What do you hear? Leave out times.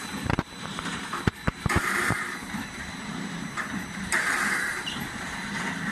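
Welded wire mesh machine running through its cycle.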